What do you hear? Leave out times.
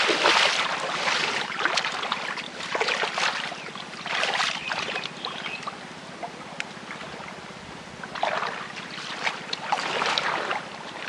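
Shallow muddy water splashing and sloshing as a person wades through it and works a woven fish trap down into it, groping inside by hand.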